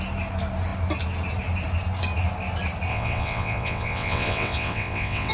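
Steady high chirring of insects such as crickets over a low steady hum, with a few light clicks of spoons against bowls and plates.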